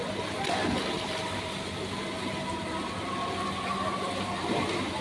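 Swimming-pool ambience: children moving in the water over a steady mechanical hum, with one sharp smack less than half a second in.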